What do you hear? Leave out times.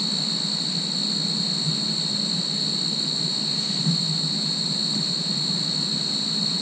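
Steady, unbroken high-pitched trilling of crickets or similar insects, with a low steady hum beneath.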